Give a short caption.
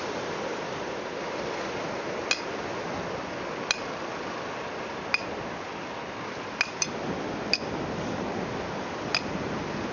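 Sledgehammer driving steel stakes to pin down roll-out beach matting.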